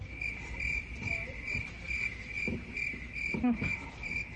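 A cricket chirping steadily: a single high pitched chirp repeated about four times a second.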